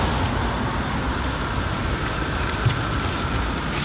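Street traffic: a van and cars driving along a town road, giving a steady rush of tyre and engine noise.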